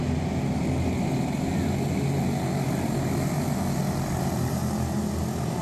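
A pack of quarter midget race cars running flat out on a dirt oval. Their small single-cylinder Briggs & Stratton Animal four-stroke engines blend into one steady, buzzing drone.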